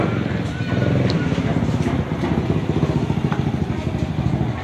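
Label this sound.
engine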